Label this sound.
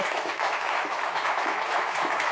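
applause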